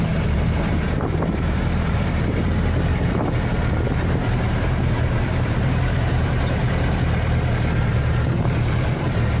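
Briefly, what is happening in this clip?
Ashok Leyland Ecomet truck's diesel engine running steadily while hauling a 16-tonne load, heard from inside the cab, with road noise over it.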